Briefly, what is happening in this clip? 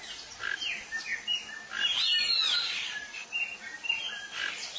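Birds calling.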